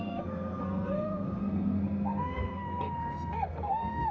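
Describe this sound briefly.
Test Track ride vehicle running at speed on the high-speed loop.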